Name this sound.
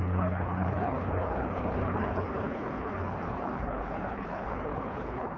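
traffic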